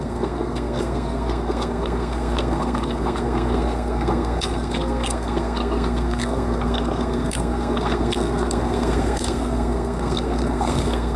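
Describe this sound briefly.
Close-miked chewing of crispy fried milkfish, with scattered crunches and wet mouth clicks, over a steady low hum.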